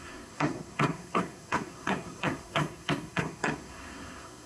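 About ten light, sharp plastic taps at a steady pace of roughly three a second, from a sleeved trading card being seated in a rigid plastic top loader.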